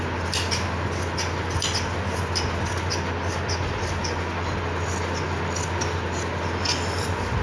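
Scissors snipping through cotton dress fabric in a run of irregular cuts, with sharper blade clicks about half a second in, around one and a half seconds in and near the end, over a steady low hum.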